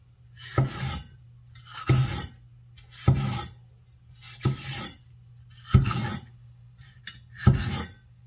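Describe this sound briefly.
Chef's knife slicing through green bell pepper on a wooden cutting board in slow, single cuts, each stroke ending on the board.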